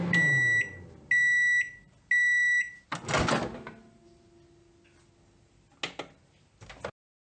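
Microwave oven finishing its cycle: the running hum winds down, then three beeps signal that cooking is done. A loud clunk follows, then a faint tone and a couple of small clicks as the door is opened.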